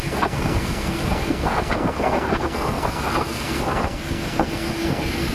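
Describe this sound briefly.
Construction machinery engines, a skid-steer loader among them, running steadily with a constant hum.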